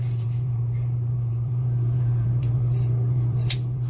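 Scissors cutting through thick box braids: a few soft cuts and one sharp snip about three and a half seconds in, over a steady low hum.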